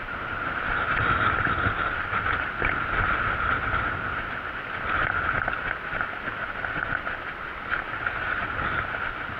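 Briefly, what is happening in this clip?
Mountain bike rolling over a bumpy dirt singletrack: a faint steady rushing with irregular knocks and rattles from the bike and handlebar as the wheels hit bumps.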